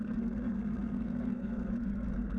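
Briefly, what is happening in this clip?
Wind and road rumble on a bicycle-mounted action camera while riding.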